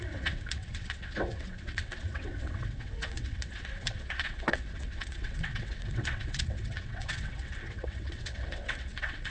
Kissamos, Crete, underwater at the abandoned ship
hydrophone in the waters right at the abandoned ship